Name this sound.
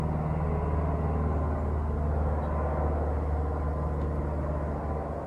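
engine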